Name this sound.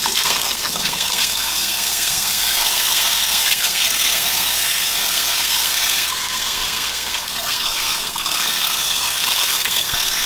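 water tap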